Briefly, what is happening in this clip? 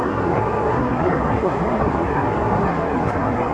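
Steady roar of cabin noise inside a Canadair CRJ200 regional jet in flight: rushing air and its two rear-mounted General Electric CF34 turbofan engines, holding one even level throughout.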